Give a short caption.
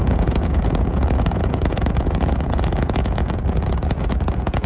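SpaceX Starship's Super Heavy booster and its 33 Raptor engines during ascent.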